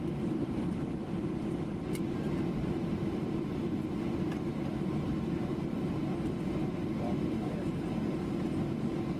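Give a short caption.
Boeing 737-800 cabin noise during taxi: the CFM56 engines at idle, heard from inside the cabin together with the air-conditioning rush, a steady low drone.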